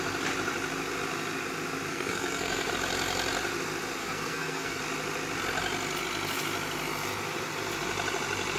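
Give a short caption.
JCB 3DX backhoe loader's diesel engine running steadily while the machine works a dirt bank with its front loader bucket, with a few short knocks along the way.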